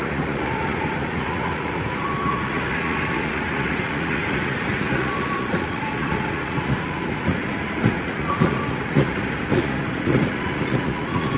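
Passenger train coaches rolling past on steel rails with a steady rumble and faint short squeals. From about halfway, irregular clacks of the wheels running over rail joints join in.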